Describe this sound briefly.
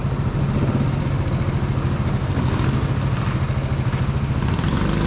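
Go-kart engine running, heard from the driver's seat.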